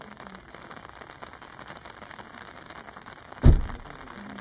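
Steady rain falling on leaves, a fine patter of drops. About three and a half seconds in, a single loud thump cuts through it.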